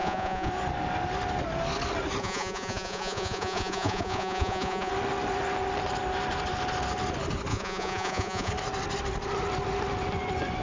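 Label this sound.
drift car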